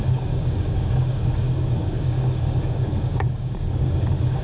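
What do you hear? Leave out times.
Outboard motor running steadily at speed under load while towing a tube, mixed with the rush of the boat's wake and wind on the microphone.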